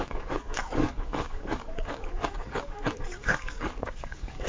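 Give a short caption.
Close-miked biting and chewing of powdery matcha-coated ice.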